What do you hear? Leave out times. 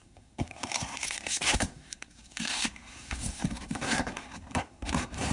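Wrapped trading card packs rustling and crinkling as they are pulled by hand out of a cardboard box and stacked, with irregular sharp crackles and small taps throughout.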